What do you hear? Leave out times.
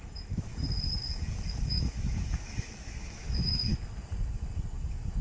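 Mountain bike rolling fast over a dirt trail with wind buffeting the microphone.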